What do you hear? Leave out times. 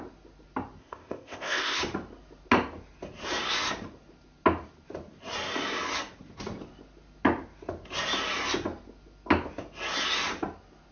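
Hand rebate plane cutting a rebate along the edge of a hardwood piece, each push taking a shaving.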